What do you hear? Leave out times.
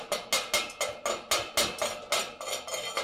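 Chipping hammer knocking slag off freshly laid stick-weld beads on a steel plate.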